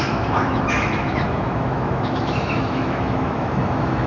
Mariahoeve, Den Haag, Nederland - Vogels mariahieve
using Sony PCM D50